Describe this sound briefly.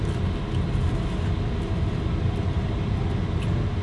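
Steady low rumble and hum of a running car, heard from inside the cabin, with a few faint clicks from eating.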